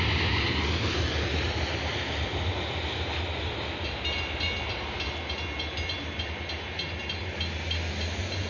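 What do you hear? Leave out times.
A freight train rolling away, its wheels rumbling on the rails and slowly fading.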